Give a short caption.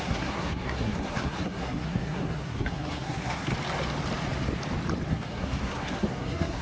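Strong wind buffeting the microphone in a steady rumbling roar, with choppy lake water washing against the rocky shore.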